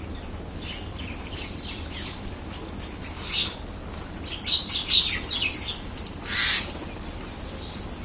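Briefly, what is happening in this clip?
Small birds chirping: scattered short chirps.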